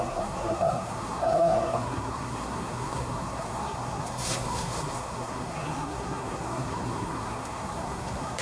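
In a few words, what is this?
bird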